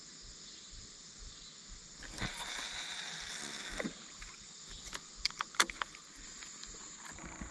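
Insects droning steadily at a high pitch. In the middle a fishing reel's line whirs out on a cast, and a few sharp clicks follow a little later.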